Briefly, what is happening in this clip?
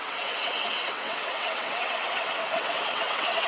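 Electric motor and gears of a 1:6 scale RC crawler truck whining under throttle as it climbs a sandy slope, growing louder.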